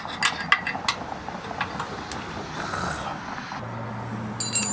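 Metal hand tools clicking and tapping against the steel trailer frame, several sharp clicks in the first second, then a single ringing metal clink near the end. A low steady hum starts about two-thirds of the way through.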